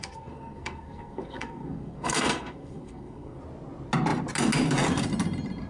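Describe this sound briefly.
Metal clicks and knocks as a socket wrench works the nut on a washing machine's gearbox pulley and the pulley is worked off its shaft. A few louder clunks and scrapes come through.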